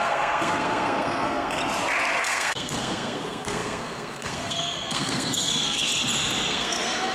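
Basketball game sounds in a large gym: a ball being dribbled on a wooden floor, echoing in the hall, with high short shoe squeaks and players' voices.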